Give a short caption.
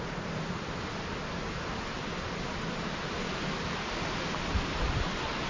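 Steady rushing roar of the Ouzoud waterfall, an even wash of falling water.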